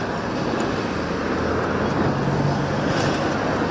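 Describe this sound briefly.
Train hauled by an Rx-class steam locomotive running on the line, a steady rumbling noise with no clear beat.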